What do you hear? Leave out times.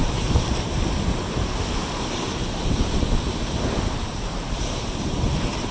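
Pacific surf breaking and washing around basalt rocks: a steady rush of foaming water that swells and eases.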